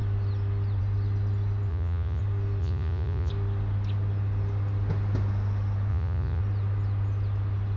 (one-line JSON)
{"title": "all the mornings of the ... - mar 12 2013 tue", "date": "2013-03-12 08:24:00", "latitude": "46.56", "longitude": "15.65", "altitude": "285", "timezone": "Europe/Ljubljana"}